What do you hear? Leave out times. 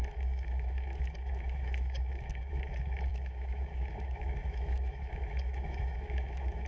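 A fatbike rolling uphill over packed snow, heard through a camera mounted on the bike: a steady low rumble of tyre and frame vibration with many small clicks and crunches.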